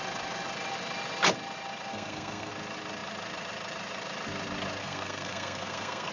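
Taxi's car engine idling steadily, with a car door shutting once, loudly, about one and a half seconds in.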